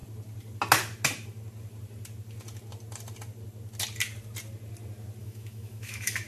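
Eggshells tapped against the rim of a ceramic bowl and cracked open: a series of sharp clicks and cracks, the loudest pair about half a second in and more around three and a half and five and a half seconds in, over a steady low hum.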